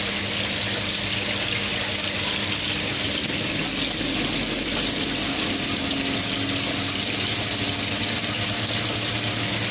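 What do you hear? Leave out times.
Water pouring and trickling steadily into a koi pond, with a steady low hum underneath.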